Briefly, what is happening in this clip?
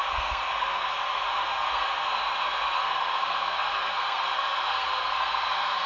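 Steady whirring hiss from a Roco H0 model EDK 750 railway crane as its upper body slews round, with a few soft low thumps.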